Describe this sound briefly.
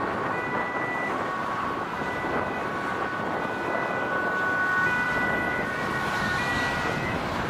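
Motorway traffic noise.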